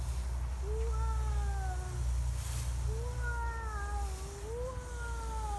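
A young child's long, drawn-out vocal calls, like stretched-out "whoooa" sounds. There are several in a row, each held for a second or two, with the pitch sliding slowly up and down, over a steady low rumble.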